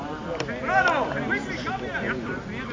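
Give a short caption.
Voices of several people talking and calling out, no clear words.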